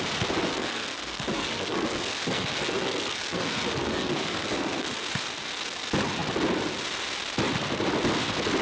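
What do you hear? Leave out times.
A fireworks barrage: shells and comets firing in quick succession with dense bangs and crackle.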